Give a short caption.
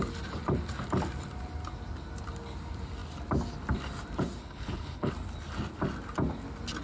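A carving knife slicing a charred ribeye steak on a wooden cutting board, with the steak held by tongs.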